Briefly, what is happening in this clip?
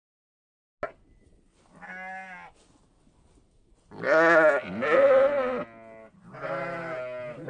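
Sheep bleating.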